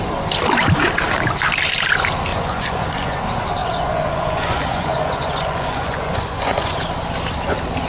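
River water splashing and sloshing as an object is dunked at the bank, about half a second in and lasting a second or so, then only a faint steady background.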